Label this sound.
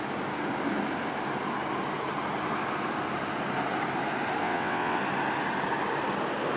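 waves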